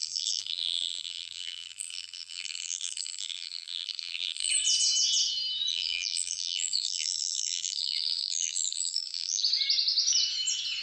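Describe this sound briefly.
A dense chorus of birds chirping and trilling, many calls overlapping.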